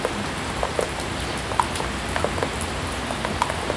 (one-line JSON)
{"title": "埔里鎮桃米里水上巷3-3, Taiwan - raindrop", "date": "2016-04-27 06:38:00", "description": "raindrop, Bird sounds, Traffic Sound\nZoom H2n MS+ XY", "latitude": "23.94", "longitude": "120.92", "altitude": "480", "timezone": "Asia/Taipei"}